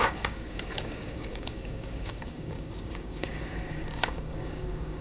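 Fingers handling small paper pieces on a cutting mat: a short rustle right at the start, then faint, scattered taps and clicks as the pieces are positioned and pressed onto a paper tag, with one sharper click a little past three and a half seconds in.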